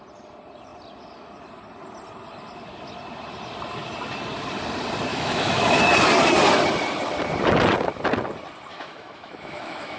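E.401 electric locomotive running light through the station, its noise building as it approaches and peaking as it passes close by. Near the end of the pass there are a few sharp clacks from the wheels over the rail joints, then the sound falls away.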